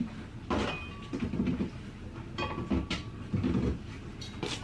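Knocks and clatter of food containers being shifted and taken off the shelves of an open refrigerator, with a sharp knock about three-quarters of a second in and another about three seconds in.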